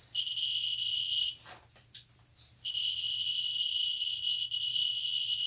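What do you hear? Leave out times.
Geiger counter's speaker chirping so fast that the counts run together into a high, shrill tone.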